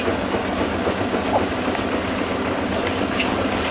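Bicycle being ridden along a concrete path: a steady rolling noise with a light continuous rattle from the frame and wire basket.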